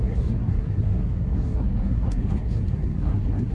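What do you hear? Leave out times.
Steady low rumble of an Airbus A321 airliner taxiing, heard from inside the cabin: engine and rolling noise at an even level throughout.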